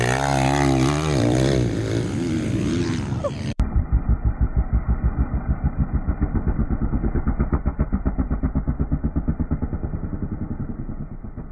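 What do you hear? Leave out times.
Dirt bike engine revving as it rides on sand.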